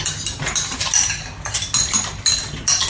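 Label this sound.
chopsticks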